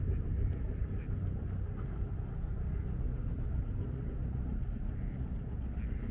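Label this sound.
duck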